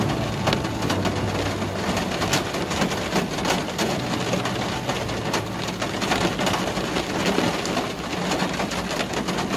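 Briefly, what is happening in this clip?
Rain striking a moving car, heard as a dense spatter of small drop ticks over a low steady hum.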